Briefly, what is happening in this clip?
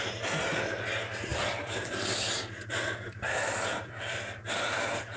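Heavy breathing and gasps from grapplers straining against each other, with many short scuffs and knocks of bodies shifting on the mat.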